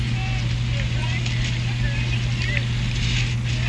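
A steady low hum throughout, with faint distant voices.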